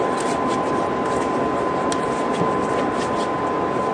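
Hands rubbing lotion into the skin: faint, soft skin-on-skin rubbing over a steady background hiss and a thin steady high tone.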